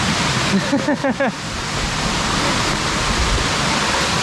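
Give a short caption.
Waterfall rushing, a steady loud roar of falling water.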